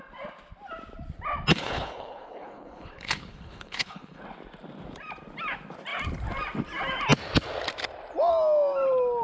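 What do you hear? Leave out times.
Beagles baying on a snowshoe hare's track: repeated bawls.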